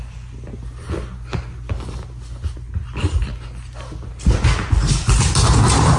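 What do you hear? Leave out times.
A Rottweiler puppy play-wrestling with a long-haired cat on a fabric sofa: soft scuffling and scattered light knocks.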